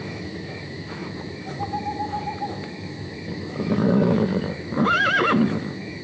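A horse neighs about four seconds in: a low, rough sound rising into a high, arching whinny. Steady insect chirring runs underneath.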